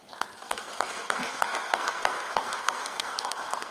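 An audience applauding, with one set of hands clapping close to the microphone in about ten sharp, evenly spaced claps, roughly three a second. The loud claps stop about three seconds in and the applause fades.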